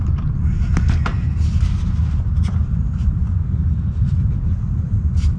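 Small clicks and scratching from hands working on a foam Dynam Cessna 188 RC airplane during a repair, with a few sharp clicks close together about half a second in, over a steady low rumble.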